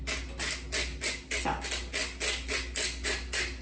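Hand pepper mill grinding peppercorns: an even run of short, gritty grinding strokes, about four twists a second, with no pause.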